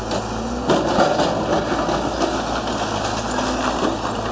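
Tracked excavator's diesel engine running as it digs into brickwork, with knocks and clattering of rubble, loudest a little after half a second in.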